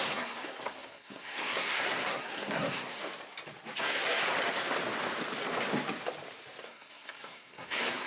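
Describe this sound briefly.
Black plastic garbage bag rustling and crinkling as rubbish is handled and shoveled into it, with repeated swishes and scattered sharp clicks and knocks of debris.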